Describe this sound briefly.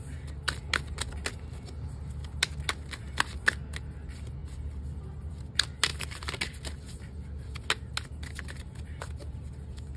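A deck of tarot cards shuffled overhand by hand: a run of irregular sharp card snaps and taps, over a steady low hum.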